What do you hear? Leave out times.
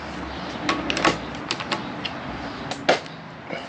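Metal timing chain and steel sprockets on a Ford 302 small-block clinking as they are pried and worked loose with a screwdriver.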